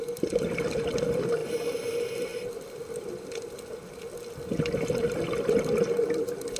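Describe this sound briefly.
Scuba diver breathing through a regulator underwater.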